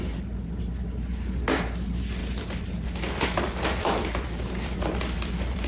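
Hands crushing a glitter-coated block of pink reformed gym chalk into powder: soft crumbling with irregular sharp crunches, the loudest about one and a half seconds in and a cluster of them around four seconds. A steady low hum lies underneath.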